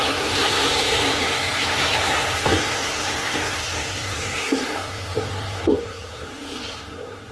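Chopped tomatoes sizzling in hot oil with cumin seeds in a large aluminium pot, stirred with a wooden spoon that knocks against the pot several times. The sizzle dies down gradually as the tomatoes cool the oil, and the loudest knock comes about two-thirds of the way through.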